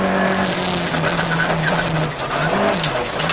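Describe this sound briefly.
Volvo 940 rally car's engine heard from inside the cabin, revving hard and changing gear.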